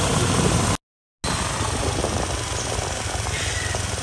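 Wind rumbling on the microphone while riding a motorcycle, an even rushing noise heaviest in the low end. It drops out to total silence for about half a second a second in, then resumes.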